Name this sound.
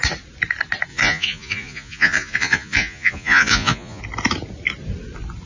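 cat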